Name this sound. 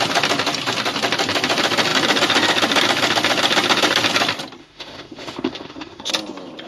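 dog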